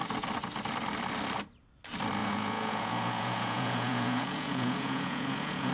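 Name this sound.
nitro engine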